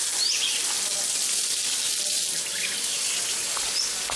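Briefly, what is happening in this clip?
Forest ambience.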